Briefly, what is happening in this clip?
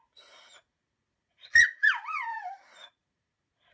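Dog whining and yowling in a string of short, high cries that slide down in pitch, one after another.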